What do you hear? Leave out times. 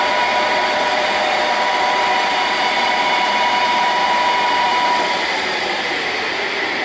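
1993 Summit 20-4X80 gap bed engine lathe running under power, with a steady gear whine from the headstock over the running noise.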